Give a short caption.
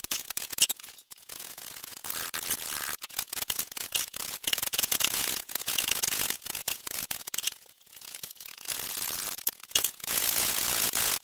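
Steel shovel scraping and scooping wet concrete out of a wheelbarrow and into a wooden form, in separate strokes.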